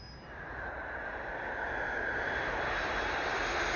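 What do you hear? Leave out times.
Jet airliner on landing approach.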